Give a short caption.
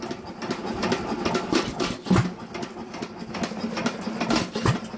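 Associated 1.75 hp air-cooled hit-and-miss engine running unloaded.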